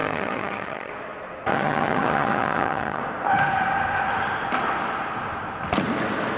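Ball hockey play in a gymnasium: sharp knocks of sticks and the ball on the hardwood floor over an echoing din of play. It gets suddenly louder about one and a half seconds in.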